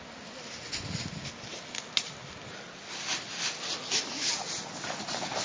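Footsteps crunching and rustling through dry grass: irregular crackles that grow busier from about three seconds in.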